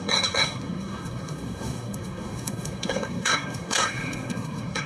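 Metal clinks as an OS Giken clutch pressure plate and disc are fitted against the flywheel. One clink comes near the start, then a cluster of sharper clinks about three to four seconds in, the loudest with a short ring, over a steady low hum.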